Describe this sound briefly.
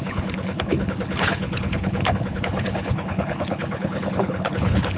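A small engine running steadily with a low, even hum, with a few short light clicks over it.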